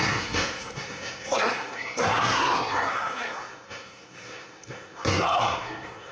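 Heavy thuds of wrestlers' bodies hitting the ring mat, one at the start and another about five seconds in, with spectators shouting in between.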